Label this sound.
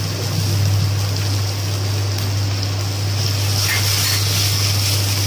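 spoon and pan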